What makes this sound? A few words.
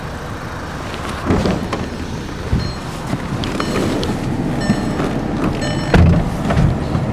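car door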